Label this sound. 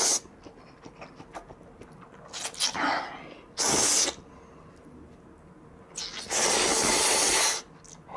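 slurping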